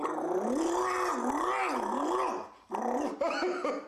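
A loud growling roar standing in for the MGM lion's roar, its pitch wavering up and down for a couple of seconds. After a brief break come shorter, choppier roars near the end.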